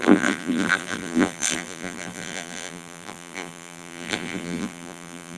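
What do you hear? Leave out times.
Plastic housing and circuit board of a plug-in power meter being handled and pried apart: scattered clicks, taps and scrapes.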